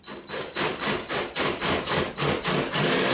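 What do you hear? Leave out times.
Power drill driving a temporary screw through a carbon-fibre wing panel into the car body. A few clicks.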